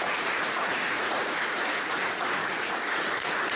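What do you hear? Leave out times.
Audience applauding: many hands clapping together, breaking out all at once and going on steadily.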